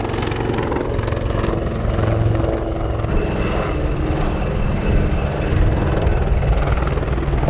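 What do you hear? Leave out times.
AW159 Wildcat helicopter flying display manoeuvres, its twin turboshaft engines and rotor running loud and steady with a high turbine whine. A hollow, sweeping tone falls and rises again as it moves past.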